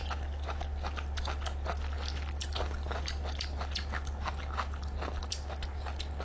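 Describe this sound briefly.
Close-miked eating of clam meat: wet mouth clicks and smacks while chewing.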